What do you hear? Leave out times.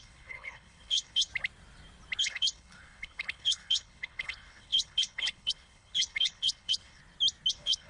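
Common quail calling: short, sharp, high call notes in quick groups of two or three, repeated over and over. This is a quail-call recording played as a lure for quail hunting.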